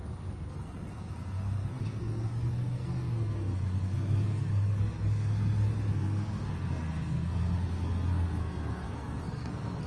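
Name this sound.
vehicle engine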